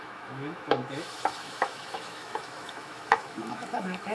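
Butter melting and sizzling in a nonstick frying pan, the hiss coming up about a second in, with sharp clicks and taps of a wooden spatula stirring it against the pan.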